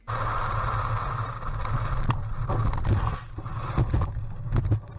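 Car driving fast with an open window: a steady engine drone under loud rushing wind. The wind buffets the microphone with irregular sharp pops. It starts abruptly a moment in.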